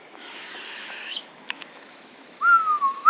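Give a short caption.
Captive owl calling.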